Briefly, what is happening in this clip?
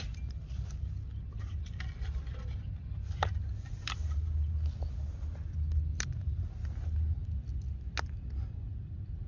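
Hands working with a metal basin, a knife and plastic bottles.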